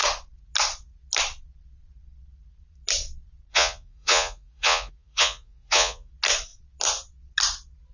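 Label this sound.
slime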